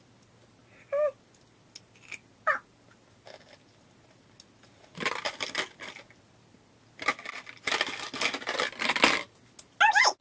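Two short, high squeaks from a woman's voice, then crackly rustling and rattling as a cardboard carton of Whoppers malted milk balls is handled close to the microphone, then high, sliding squeals of her voice near the end.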